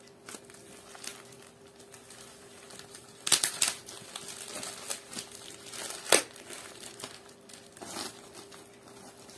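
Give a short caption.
A puffy mailing package being worked open by hand, its wrapping crinkling and rustling throughout, with a few sharper tearing rasps scattered through it.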